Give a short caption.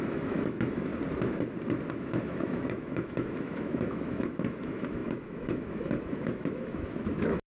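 Fireworks display.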